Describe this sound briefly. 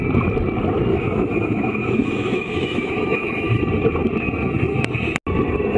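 Steady underwater rumble and hiss of a swimming pool picked up by an underwater camera, mixed with the bubbling of scuba divers exhaling through their regulators.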